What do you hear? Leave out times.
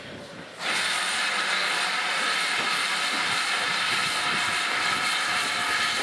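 Steam locomotive arriving.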